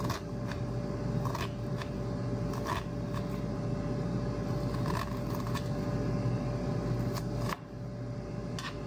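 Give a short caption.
Kitchen knife chopping a red onion on a glass cutting board.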